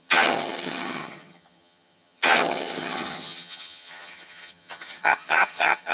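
Two AK-47 rifle shots about two seconds apart, each followed by a long echo that trails away. A man laughs in short bursts near the end.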